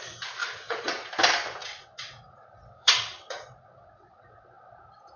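Hard plastic parts of a wall-mounted split-type air conditioner being handled: the loose louver flap clatters for a couple of seconds, then a sharp plastic click a little past two and a half seconds in, followed by a second, smaller click.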